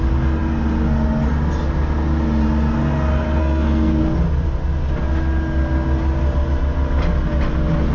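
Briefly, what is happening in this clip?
Cat hydraulic excavator's diesel engine running under load, heard from inside the cab.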